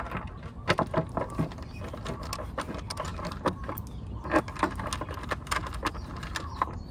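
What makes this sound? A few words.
hand tool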